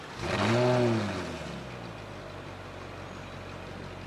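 Ferrari 458 Italia's 4.5-litre V8 through a Fi Exhaust valved, catless system with the valves open: a single brief rev about half a second in that rises and falls back within a second, then a steady idle.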